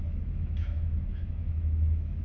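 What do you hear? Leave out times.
Passenger train running at speed, heard from inside the carriage: a steady low rumble with a few faint clicks.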